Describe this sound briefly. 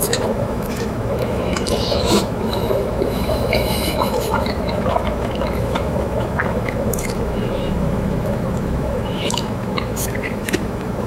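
Close-miked chewing of a Big Mac with extra tartar sauce: soft, wet mouth clicks and smacks throughout.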